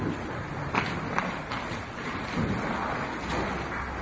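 Soft rustling and a couple of small clicks of Bible pages being turned in a quiet room, over low room noise.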